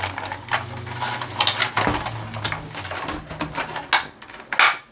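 Plastic shell and parts of a Nerf blaster being handled during disassembly: a run of irregular light clicks and rattles, with a sharp knock near the end.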